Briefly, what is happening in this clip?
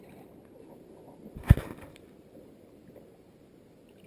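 Underwater ambience heard muffled through a camera's waterproof housing: a low, steady wash of moving water with scattered sharp clicks and ticks.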